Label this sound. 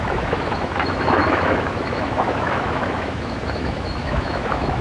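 water lapping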